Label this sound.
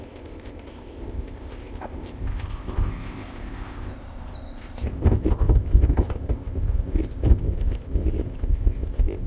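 wind noise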